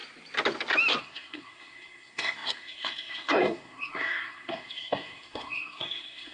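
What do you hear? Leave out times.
Scattered outdoor knocks, clicks and footsteps.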